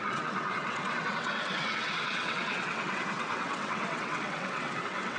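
Model freight train cars rolling past on the layout track: a steady rolling sound of wheels on rails with faint clicks. It swells to its loudest about two seconds in, then eases off.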